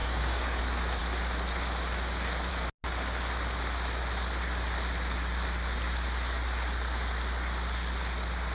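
Audience applause in a legislative chamber: a steady, dense clatter with a low electrical hum underneath. It cuts out for an instant about two and a half seconds in.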